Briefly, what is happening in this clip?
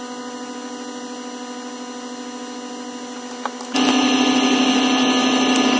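Steady electric hum of a small egg incubator's fan motor.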